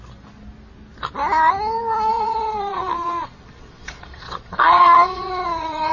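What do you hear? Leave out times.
Domestic cat giving long, drawn-out meows in a row, their pitch wavering up and down so they sound almost like talking. Four calls with short pauses between.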